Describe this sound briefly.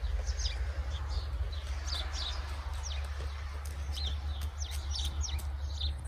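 Small birds chirping many times in short, high, downward-sliding notes, over a steady low rumble.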